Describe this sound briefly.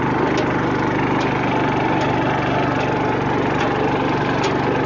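1974 John Deere 140 garden tractor's single-cylinder Kohler engine running steadily as the tractor drives with its front blade mounted. Faint, regular light ticks recur through it.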